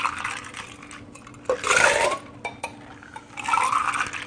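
A cocktail with ice and ginger beer being tumbled: poured back and forth between a stainless steel shaker tin and a glass, with ice clattering and liquid splashing. It comes in three bursts, about two seconds apart.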